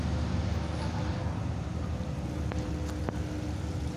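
Road traffic of trucks and cars with engines running as a low, steady rumble, a faint steady hum underneath. Two sharp clicks come about half a second apart in the middle.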